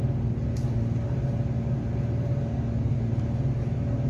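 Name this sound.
machine hum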